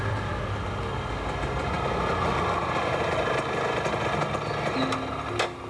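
Small motorcycle engine running as the bike rides along the street, with a sharp click shortly before the end.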